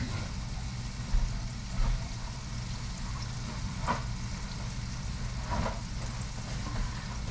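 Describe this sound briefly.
Breaded channel catfish frying in hot oil in a cast iron pot, a steady sizzle.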